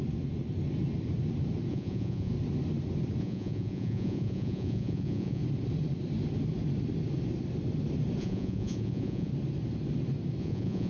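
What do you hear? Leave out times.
Steady low rumble of engine and airflow noise inside the cabin of an Airbus A321-200 descending toward landing.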